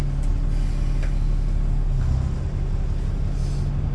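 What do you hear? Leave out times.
Diesel engine and drivetrain of an Alexander Dennis Enviro400 double-decker bus, heard from inside the lower deck, holding a steady low drone for most of the time.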